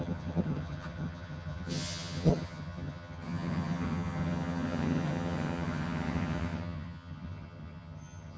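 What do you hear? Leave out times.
Mack garbage truck with a Heil rear-loader body: a few knocks.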